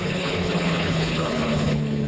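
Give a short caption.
Subaru race car's engine heard loud inside the stripped, roll-caged cabin under hard driving, its pitch holding, stepping down and climbing again as it revs through the gears.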